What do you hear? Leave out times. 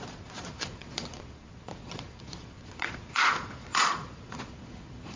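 Plastic Blu-ray case being handled.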